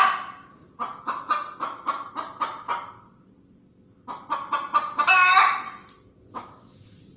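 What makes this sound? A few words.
chicken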